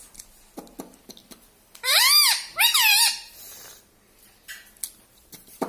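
Rose-ringed parakeet giving two loud, shrill squawks, each rising and falling in pitch, about two and three seconds in. Faint clicks and rustles are heard around them.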